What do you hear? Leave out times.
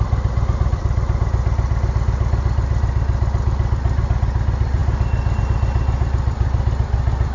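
Motorcycle engine running as the bike is ridden along a city street.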